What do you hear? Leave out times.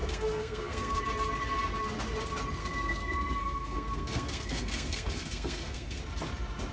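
Passenger train's steel wheels rolling on the rails.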